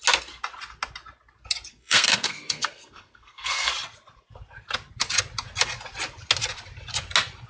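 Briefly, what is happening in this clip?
Bottom cover of a Dell Inspiron P30E laptop being pried off by hand: scattered sharp clicks as the cover's clips let go, with three longer stretches of scraping as fingers work along the seam.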